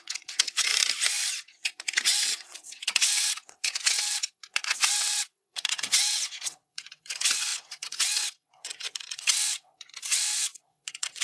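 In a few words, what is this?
cordless drill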